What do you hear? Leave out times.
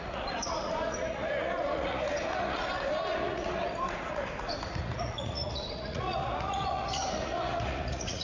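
Live basketball play in a large, echoing gym: the ball bouncing on the hardwood court, with players and spectators calling out throughout.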